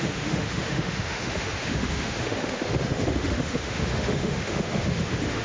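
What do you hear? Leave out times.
Steady rain hissing.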